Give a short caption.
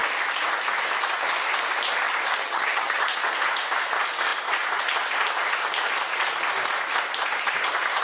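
Audience applauding steadily.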